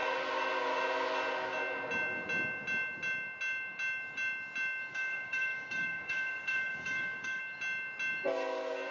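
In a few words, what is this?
train horn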